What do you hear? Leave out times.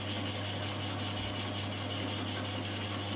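Metal lathe taking a roughing cut on an out-of-round cast aluminium bronze bar with a carbide tool at 315 rpm.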